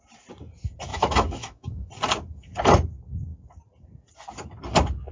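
Several sharp knocks and clatters at irregular intervals as a side-by-side's framed upper door is handled against its roll-cage mounts and latch.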